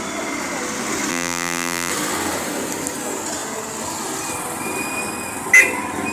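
Motorcycle-sidecar tricycles driving past close by over a steady din of traffic and people. A single sharp metallic clank rings out about five and a half seconds in.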